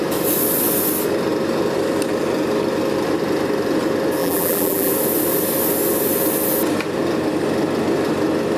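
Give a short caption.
Paint being sprayed onto plastic model tank road wheels.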